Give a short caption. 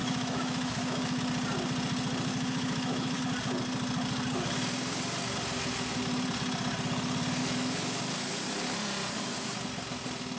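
Freshly rebuilt Briggs & Stratton 5 hp single-cylinder flathead go-kart engine running loud through an open header pipe on its first test fire.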